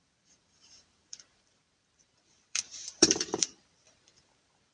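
Electrical tape being pulled off the roll and torn, a few short sharp rips close together about three seconds in, after a faint click.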